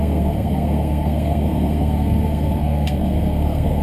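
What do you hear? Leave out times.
Aeroprakt A22LS microlight's Rotax 912 flat-four engine and propeller running steadily at low taxi power, heard from inside the cabin.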